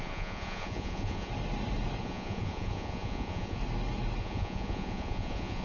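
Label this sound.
ship engine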